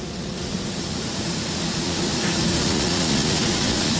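Steady hiss with a faint low hum underneath, growing gradually louder.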